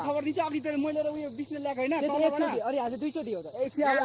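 A steady high-pitched insect drone, with a man's voice talking over it throughout.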